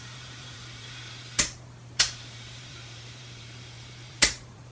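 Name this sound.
tire inflator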